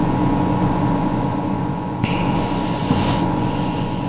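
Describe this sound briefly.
A steady mechanical hum under an even hiss.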